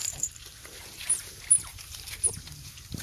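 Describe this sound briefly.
Otter giving a few short, very high-pitched chirps and a brief squeal.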